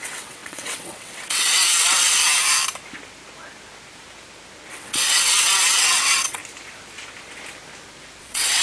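A fishing reel's freespool clicker ratcheting in three quick buzzing bursts of about a second and a half each, a few seconds apart, as a fish takes line off a live-bait roach rig.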